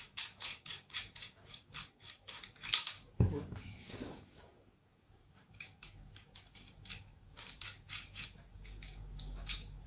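A run of small metallic clicks, about three or four a second, from a Discovery rifle scope and its mounting rings being handled and worked. About three seconds in there is a louder click and a dull thump.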